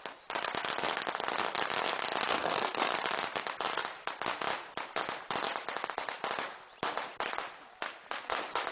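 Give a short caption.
Firecrackers going off in a long, rapid series of sharp bangs.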